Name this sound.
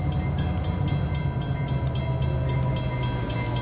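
train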